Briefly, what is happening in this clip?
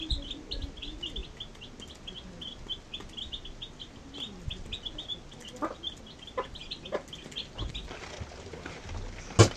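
Domestic chicks peeping rapidly and continuously around a hen.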